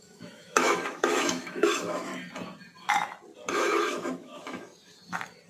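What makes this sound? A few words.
frying pan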